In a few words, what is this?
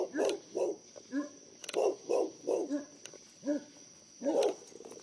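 dog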